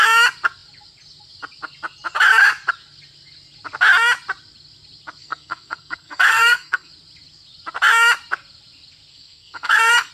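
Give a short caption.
Red junglefowl hen calling.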